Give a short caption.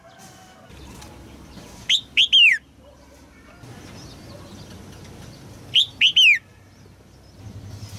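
Caged red-whiskered bulbul calling.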